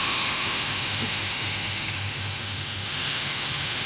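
Dosa batter sizzling on a hot iron tawa as it is spread out with a ladle: a steady hiss.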